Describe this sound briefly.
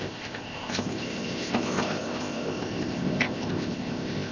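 PCC streetcar running along street track: a steady rolling noise of steel wheels on rail.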